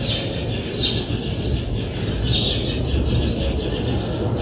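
Birds chirping faintly: a few short, falling chirps spaced out over a low background hum.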